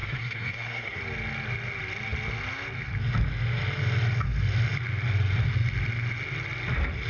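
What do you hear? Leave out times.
A demolition derby car's engine runs loud through short open exhaust pipes poking up through the hood, and its pitch rises and falls as it revs. A few sharp knocks stand out over the engine now and then.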